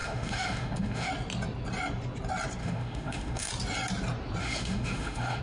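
Wire whisk scraping and tapping around a steel pot as it stirs thickening cook-and-serve pudding that is starting to stick on the bottom, in a steady rhythm of about two to three strokes a second. About three and a half seconds in comes a louder scrape followed by a sharp click.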